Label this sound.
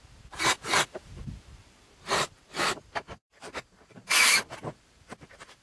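construction work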